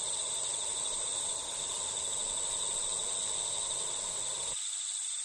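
Evening insect chorus, a steady high trilling at a couple of pitches, over a low outdoor rumble. The low rumble cuts off about four and a half seconds in, and the trilling fades out a second later.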